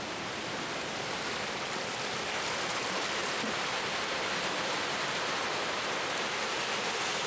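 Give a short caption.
Ocean surf breaking on a reef shore.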